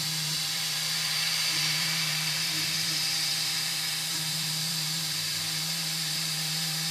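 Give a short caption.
Tormach 440 CNC mill's spindle running while a small end mill cuts an aluminum part, over a steady hiss of mist coolant.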